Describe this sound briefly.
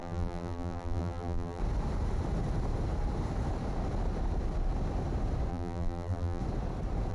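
Heavy, steady wind noise from the airstream rushing over the microphone of a camera mounted on a hang glider's wing in flight, a deep continuous rumble with a faint steady whistle underneath.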